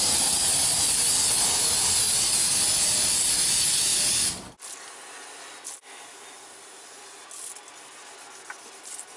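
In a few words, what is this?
spray can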